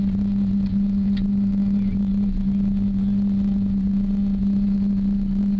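Steady cabin drone inside a Boeing 777-200 on the ground: the jet engines and air system running at low power, with a strong, constant low hum over a broad rumble.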